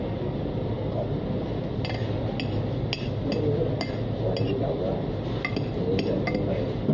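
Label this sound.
traffic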